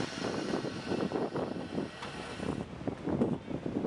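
Air hissing through a utility trailer's air-bag suspension, a loud steady hiss that cuts off suddenly about three seconds in.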